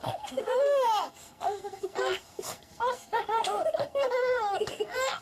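A baby making a string of short, high-pitched vocal sounds, squeals that glide up and down in pitch, between laughing and fussing.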